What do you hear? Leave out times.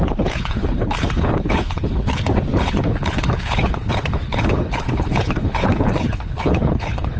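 Long-track speed skates at full sprint on the ice.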